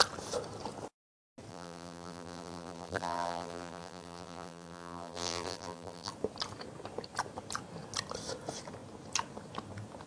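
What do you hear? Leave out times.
Close-miked chewing of a spicy seafood dish with octopus: wet mouth clicks and smacks.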